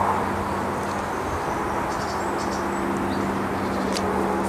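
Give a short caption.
Outdoor woodland ambience: a steady low hum and hiss.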